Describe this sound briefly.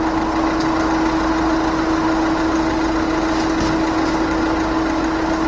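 Steady hum of an idling engine.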